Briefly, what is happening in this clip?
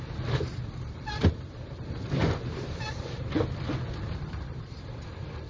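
Car heard from inside the cabin while driving on a muddy, rutted dirt road: a steady low engine and tyre rumble. Occasional sharp knocks and thumps come through from the underbody.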